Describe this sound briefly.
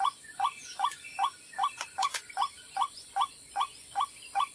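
White-breasted waterhen calling.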